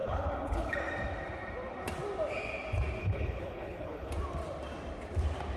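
Badminton doubles rally: a few sharp racket strikes on the shuttlecock, spaced a second or two apart, with low thuds of players' footsteps on the court.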